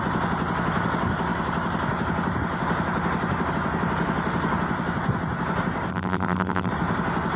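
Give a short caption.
A river boat's engine running steadily under way: an even, loud drone with a constant low hum.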